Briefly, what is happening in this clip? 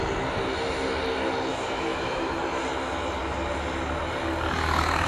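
Bombardier Dash 8 Q400's twin turboprops running at take-off power as it begins its roll, a steady, loud propeller drone.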